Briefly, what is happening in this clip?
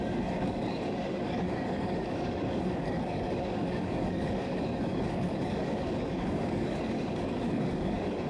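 Long coal train's hopper cars rolling past close by at steady speed: the steel wheels on the rails make a loud, unbroken rumble, with a few faint steady tones over it.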